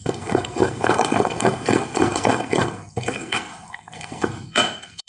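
A spoon stirring thick idli batter in a stainless steel bowl, with quick wet squelching and scraping strokes. One sharp knock comes near the end.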